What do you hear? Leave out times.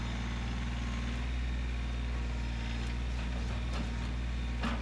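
Kioti CK3510 compact tractor's three-cylinder diesel engine running steadily as the tractor works its front loader.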